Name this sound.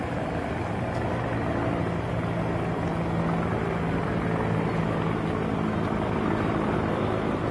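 aircraft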